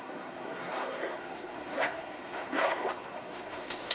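Water-resistant YKK zipper on a backpack's back-entry camera compartment being zipped shut in several short pulls.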